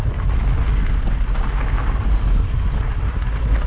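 Wind buffeting the microphone of a camera on a moving mountain bike: a loud, steady low rumble.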